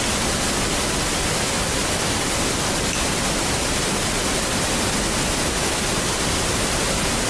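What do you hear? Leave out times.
A blade carving a bar of soap into small cubes makes a crumbly cracking.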